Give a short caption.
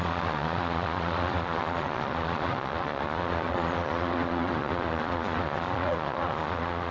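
Steady outdoor background noise.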